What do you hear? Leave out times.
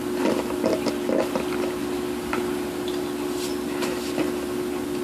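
Dog licking and chewing at a plastic bottle with peanut butter in it.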